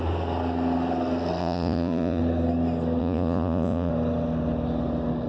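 A motor vehicle's engine idling with a steady low hum that does not change in pitch.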